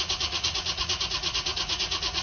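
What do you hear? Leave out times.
1955 Chevy Nomad's supercharged engine being cranked over by its starter.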